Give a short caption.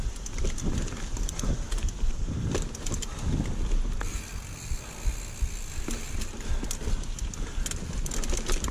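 Giant mountain bike ridden over rough dirt singletrack. Tyres rumble on the ground, and the frame and chain clatter irregularly as the bike rolls over roots and rocks.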